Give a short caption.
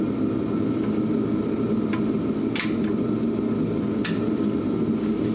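Garage heater running with a steady hum, with a handful of short sharp metal clicks and clinks as a breaker bar and socket are worked on the lower shock-mount nut.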